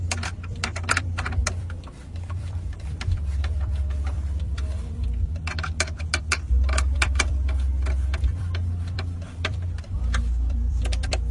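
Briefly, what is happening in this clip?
Irregular clicks and taps of a hand screwdriver driving screws into a plastic rear-seat air vent grille, in clusters, over a steady low rumble.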